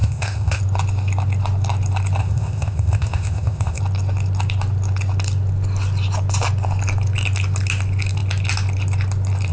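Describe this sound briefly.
Chalk being bitten and chewed: many small crunches and crackles, with a few sharper ones, over a steady low hum.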